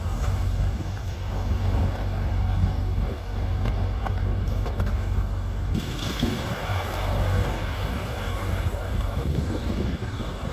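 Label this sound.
wheel loader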